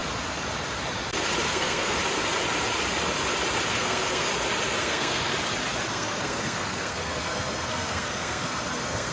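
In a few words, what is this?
river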